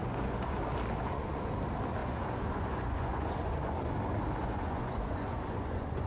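Steady low rumble of street traffic, unbroken, with no distinct events standing out.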